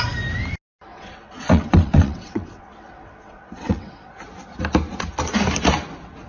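Knocks, taps and rustles on a cardboard box as a cat inside paws through its slot: a few sharp knocks about half a second in, then lighter taps and scrapes. It opens with a short high-pitched cry that is cut off.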